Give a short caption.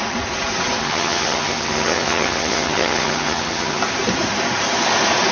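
Sea water rushing and breaking along a sailing yacht's hull as she sails through open ocean waves, with wind; the noise swells and eases with the seas.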